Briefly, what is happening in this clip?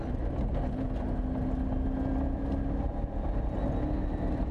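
V8 engine of a 4x4 off-road race car running hard, heard inside the cab: its note climbs as it accelerates and drops back at each gear change, over a steady rumble of tyres on the gravel track.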